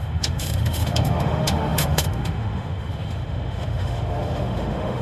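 A few sharp metallic clicks and clinks from a socket ratchet on a brake caliper bracket bolt, bunched in the first two seconds or so, over a steady low vehicle rumble.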